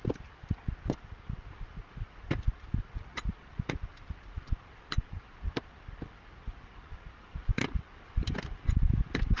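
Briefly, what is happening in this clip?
Scattered light clicks and taps of metal tweezers and a soldering iron tip against a bare circuit board while small surface-mount parts are hand-soldered.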